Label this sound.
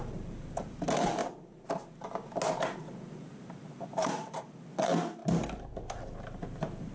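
toy blaster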